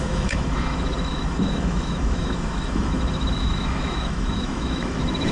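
An insect trilling high-pitched in repeated pulsing runs. A single sharp click sounds under half a second in.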